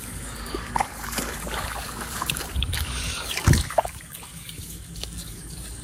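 Hands sloshing and splashing in shallow muddy water while pushing Napier grass cuttings into the wet soil, with two louder splashes about two and a half and three and a half seconds in.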